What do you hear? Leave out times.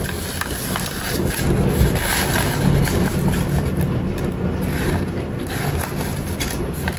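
Origami paper being folded and creased by hand: faint, irregular rustling and scraping of paper, with a few louder swipes of a crease being pressed flat.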